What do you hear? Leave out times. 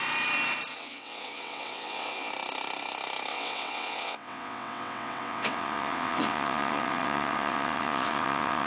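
Hilti electric demolition hammer running steadily as it chisels into a gold-bearing quartz vein in rock, its sound breaking off and changing abruptly several times.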